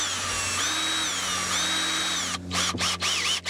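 A cordless drill's motor runs for about three seconds, its whine rising, holding and dropping three times as the trigger is squeezed and eased while the chuck is spun to take a bit. It stops suddenly, followed by a few short clicks as the bit is handled.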